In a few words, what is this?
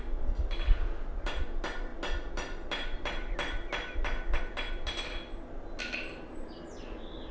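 hammer and anvil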